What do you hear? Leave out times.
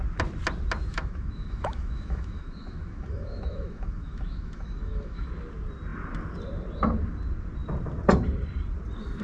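Scattered knocks and clicks of things being handled in a small boat.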